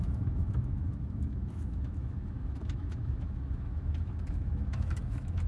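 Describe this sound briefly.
Car cabin road noise: a steady low rumble of the vehicle driving on a gravel road, with a few faint clicks.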